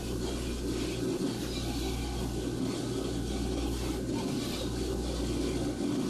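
Close, steady rubbing and rustling of hands twisting a section of hair, heard on a clip-on microphone worn on the body, over a steady low hum.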